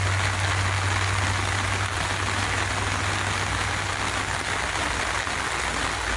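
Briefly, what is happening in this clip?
Steady rain falling on garden plants, an even hiss.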